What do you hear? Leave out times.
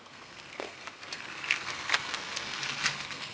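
A LEGO 9V train running on plastic track: the motor whirs and the wheels click and rattle over the rail joints.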